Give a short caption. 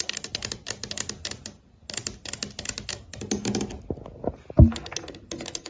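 Long fingernails and metal rings tapping and scratching on a clear crystal glass block, in quick bursts of fast clicking.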